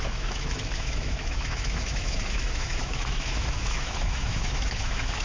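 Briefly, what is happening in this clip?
Steady low rumble of road and wind noise inside a car moving over a wet, muddy, rubble-strewn road, with a hiss and many small scattered ticks over it.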